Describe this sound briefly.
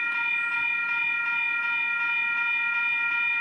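Railway level crossing warning bell ringing steadily, its strokes running together into one continuous ringing while the barrier arms are down: the crossing is signalling an approaching train.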